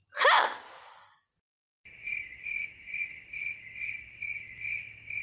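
A short rising whoosh about half a second in, then crickets chirping steadily, about two chirps a second, from about two seconds in, over a faint low hum.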